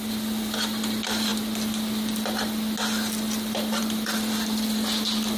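Metal kitchen tongs clicking and scraping against a foil-lined baking sheet as baked chicken breasts are flipped, about six or seven sharp clicks at uneven intervals over a steady low hum.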